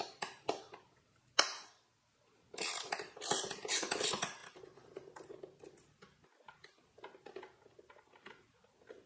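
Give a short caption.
Metal hand tool clicking and clinking on the snug 5 mm rear-fender bolts under a Kawasaki ZX-4RR's tail as they are worked loose.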